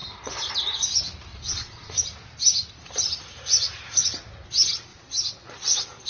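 House sparrow chirping over and over, short high chirps at about two a second.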